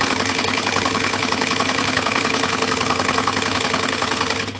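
Industrial sewing machine stitching a zip onto a cushion panel at a steady, rapid run, with a steady motor hum under the needle strokes. The stitching stops shortly before the end, while a quieter hum carries on.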